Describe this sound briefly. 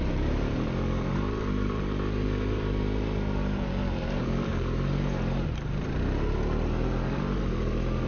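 Honda ATV engine running, its revs rising and falling slightly.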